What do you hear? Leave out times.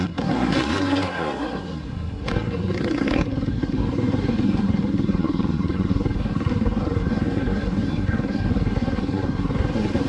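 Sport quad (ATV) engines revving up and down, their pitch rising and falling with the throttle, with scattered sharp knocks.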